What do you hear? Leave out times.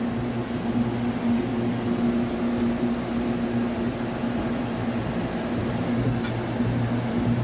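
Steady hum of a running vertical lathe and shop machinery: an even drone with a low humming tone that holds constant throughout.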